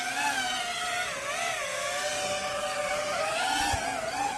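Small FPV drone's propellers whining, the pitch wavering up and down as the throttle changes.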